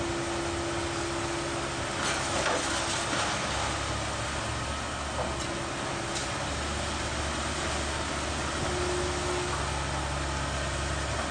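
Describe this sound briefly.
Komatsu PC160LC hydraulic excavator's diesel engine running steadily while its demolition pole tears into a wood-frame house, with several sharp cracks and crashes of splintering wood and falling debris at irregular intervals.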